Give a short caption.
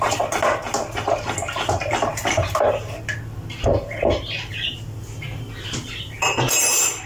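Yogurt, water, salt and egg being mixed quickly in a large bowl, with rapid wet clicking and clinking against the bowl.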